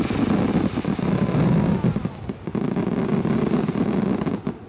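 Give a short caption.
Fireworks display: aerial shells bursting over a crackling cascade of sparks.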